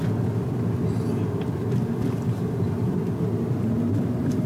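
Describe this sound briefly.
Inside the cabin of a Volkswagen MKV GLI on the move: the steady drone of its turbocharged four-cylinder and resonator-deleted exhaust over road noise.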